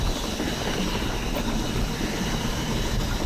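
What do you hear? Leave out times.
Mountain bike rolling along a dirt trail.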